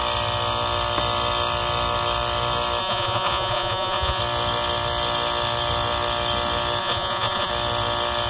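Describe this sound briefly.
Rheem heat pump outdoor unit running steadily, its compressor humming and buzzing over a hiss. It stays in heating with no shift into defrost despite the forced defrost, which the technician thinks may mean a bad defrost board.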